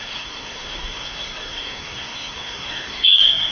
ruthenstrom, drochtersen, birdcalls - vogelstimmen am aussendeich, ruthenstrom drochtersen, mai 2007
Drochtersen, Germany, 28 May